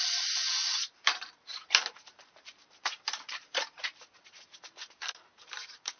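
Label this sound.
angle grinder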